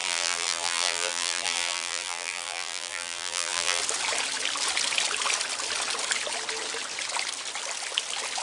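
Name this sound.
water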